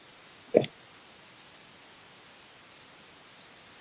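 A few short clicks in otherwise quiet line noise: one sharper click about a second in and faint ones near the end, like computer mouse clicks while a shared document is handled.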